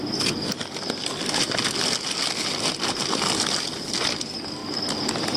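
Plastic box liner and crumpled newspaper packing crinkling and rustling as hands rummage through a shipping box, with irregular small crackles.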